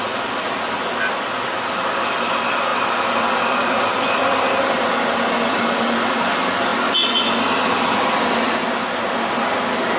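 Steady city traffic noise, a continuous hum of passing vehicles, with a brief sharp metallic click about six and a half seconds in.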